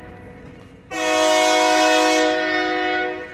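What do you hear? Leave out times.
Air horn of a GP38 diesel locomotive: the fading end of one blast.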